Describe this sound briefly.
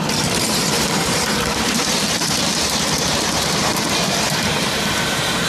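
G scale model trains running on the track, a steady rolling noise of wheels and motors.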